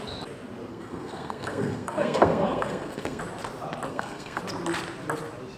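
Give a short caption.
Table tennis ball struck back and forth in a rally: quick sharp clicks of the ball on the rubber bats and the table. Voices chatter in the background.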